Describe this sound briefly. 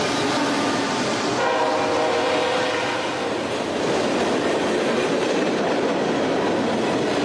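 A slow freight train's tank cars rolling by close up: a steady loud rumble of wheels with rail clatter.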